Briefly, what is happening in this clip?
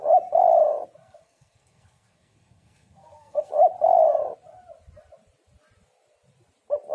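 Spotted dove (tekukur) cooing.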